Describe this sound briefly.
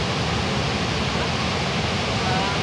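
Large waterfall (Goðafoss) rushing steadily close by: a dense, even noise of falling water that does not change.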